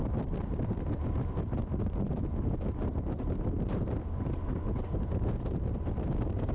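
Wind buffeting the microphone of a camera mounted on a moving freight train, over the train's steady low running rumble, with a faint steady whine.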